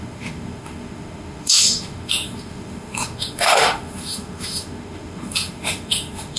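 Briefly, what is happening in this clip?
Close-miked eating sounds: soft chewing and mouth clicks over mouthfuls of roasted pumpkin and rice. Scattered sharp clicks and scrapes come from a metal spoon working in the baking tray.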